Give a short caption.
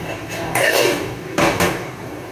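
Kitchen utensil knocking against a stainless steel cooking pot.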